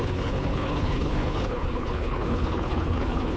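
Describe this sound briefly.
Yamaha Tenere 700's parallel-twin engine starting and running at idle to warm up before an oil change, with a few short throttle blips that rise and fall in pitch.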